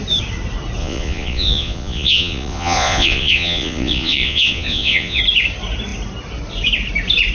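Red-whiskered bulbuls calling one after another: a rapid, overlapping stream of short, high, downward-slurred chirps, with a brief noisy burst about two and a half seconds in.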